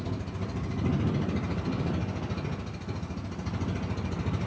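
A boat's engine running steadily, with water rushing past the hull.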